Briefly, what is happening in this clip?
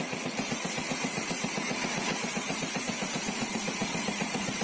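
Large sawmill band saw running, its blade cutting through heavy wooden beams with a steady, loud noise.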